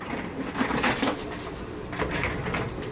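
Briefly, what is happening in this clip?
Hands picking up and handling the plastic housing of a Milwaukee M18 Fuel impact driver.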